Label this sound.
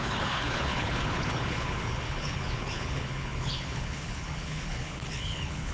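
engine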